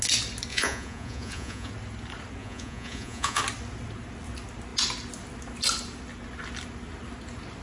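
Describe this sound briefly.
About five short, sharp clicks and crunches, spread out with pauses between them, as food is handled and bitten into, over a steady low hum.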